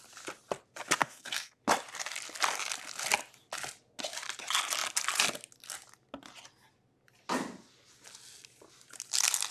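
Plastic and foil wrapping crinkling and tearing in irregular bursts as a hockey card box and its packs are opened, loudest near the end.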